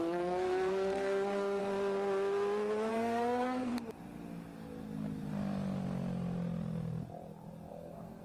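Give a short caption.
Traffic passing: vehicle engines going by.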